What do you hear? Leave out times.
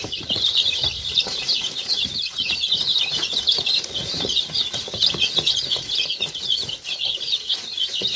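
A flock of four-week-old chicks peeping constantly in high, overlapping chirps.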